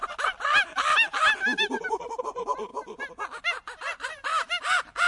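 Rhesus macaques calling: a rapid, continuous string of short squeaky notes, each rising and falling in pitch, several a second.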